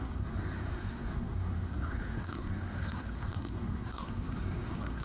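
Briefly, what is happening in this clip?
West Highland white terrier puppy chewing and crunching pieces of raw carrot: irregular sharp crunches scattered throughout.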